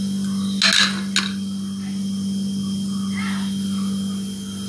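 Sharp clinks of stainless-steel puttu-making utensils: two close together about a second in and a lighter one just after, over a steady low hum.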